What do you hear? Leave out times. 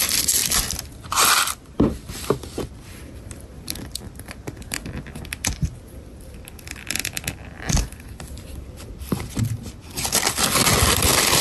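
Tissue paper rustling and crinkling as hands fold and twist it around small doll pieces.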